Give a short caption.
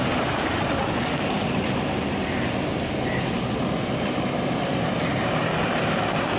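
Steady rushing outdoor noise with no distinct events, of the kind made by wind or an engine running.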